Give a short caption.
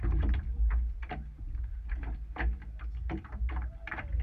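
Irregular knocks, clunks and rattles of oars and a rowing shell's fittings as a crew steps in and sets their oars from a wooden dock, over a steady low rumble on the boat-mounted microphone.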